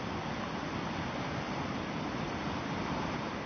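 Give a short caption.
Rushing water of a small waterfall and rapids pouring over smooth rock slabs: a steady, even rush with no breaks.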